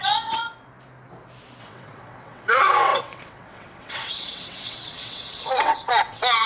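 People's voices over a video call making short wordless cries, one with its pitch sliding down about two seconds in and more near the end, over a steady high hiss that starts about halfway through.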